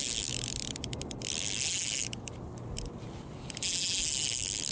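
Fishing reel being cranked while playing a hooked trout on light 2-lb line. The reeling stops briefly about a second in and again for over a second in the middle, then starts up again.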